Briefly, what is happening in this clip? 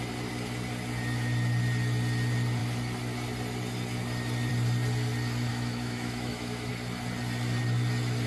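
Flywheel resurfacing grinder running, its motor-driven cup grinding wheel grinding the face of a 1977 MGB flywheel with a steady hum.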